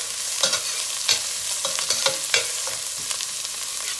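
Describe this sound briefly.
Diced onions sizzling steadily in hot olive oil in a stainless steel pot, the sizzle starting suddenly as they hit the oil. A metal slotted turner scrapes and clicks against the pot as they are stirred.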